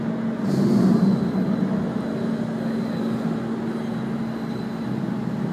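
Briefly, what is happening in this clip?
CARER electric forklift trucks running.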